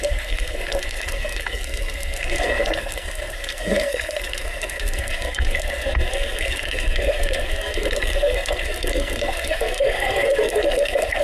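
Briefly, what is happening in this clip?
Underwater water noise heard from inside a camera's waterproof housing.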